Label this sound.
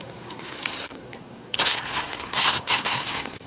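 cereal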